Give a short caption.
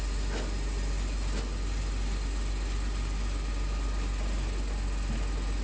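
Crawler excavator's diesel engine running steadily under load as the machine digs in mud, with occasional knocks from the working bucket and arm.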